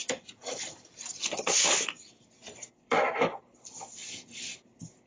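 Construction paper rustling and sliding on a tabletop as folded paper and small cut-out paper feather shapes are handled and laid out, in irregular short bursts, the loudest about one and a half seconds in.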